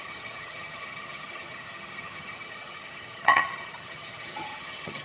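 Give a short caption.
Chicken, onion, carrots and bell pepper sizzling in a stainless steel pot on a gas hob.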